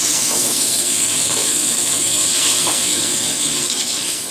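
Sauce-coated pieces sizzling hard in a hot frying pan while being stirred; the sizzle jumps up right at the start and stays steady, with a few faint ticks of the spoon.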